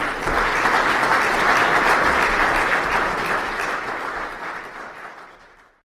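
Audience applauding, swelling over the first couple of seconds and then fading away near the end.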